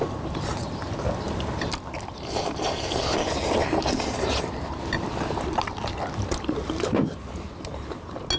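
Close-up eating sounds: people chewing and biting into braised chicken drumsticks, with scattered small clicks.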